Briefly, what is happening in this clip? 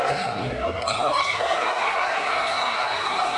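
Live basketball game sound in a gym: voices from the crowd and the bench, the ball bouncing on the hardwood, and sneakers squeaking in many short bursts as players cut and stop.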